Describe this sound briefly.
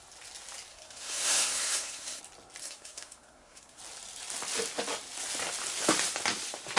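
Footsteps and rustling in a wooden shed: crunching and crackling over debris on the plank floor.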